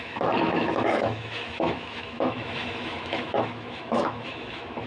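A metal spoon scraping and knocking against a kadai while stirring onions and ginger-garlic paste frying in oil. There are sharp clacks and scrapes roughly every half second, and they stop about four seconds in.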